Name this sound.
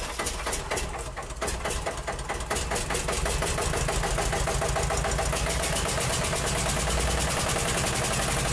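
tractor engine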